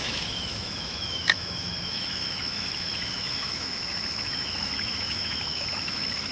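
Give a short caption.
Steady high-pitched insect drone.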